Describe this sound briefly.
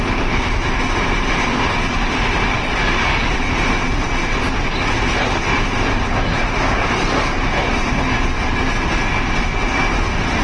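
Steady running noise of an Intercity passenger coach at speed, heard at its rear end: wheels on rail and rushing air, with a faint steady high whine.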